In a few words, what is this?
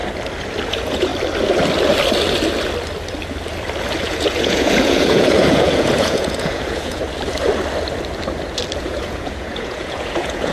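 waves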